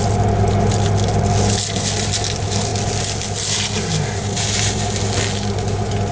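Roller being worked over resin-soaked fiberglass cloth, a wet crackling squish that swells with each stroke, over a steady low hum.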